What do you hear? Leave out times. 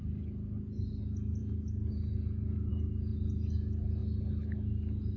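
Forest ambience under a steady low hum.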